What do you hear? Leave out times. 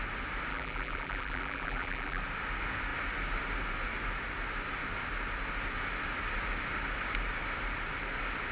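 Steady wind rush over a helmet-mounted camera's microphone while riding a Honda CBF500 motorcycle at a constant cruise, with the engine and tyre noise running underneath at an even level.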